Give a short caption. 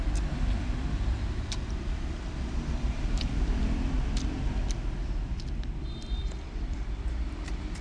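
Steady low rumble of road traffic, with scattered sharp clicks and smacks from eating close to the microphone.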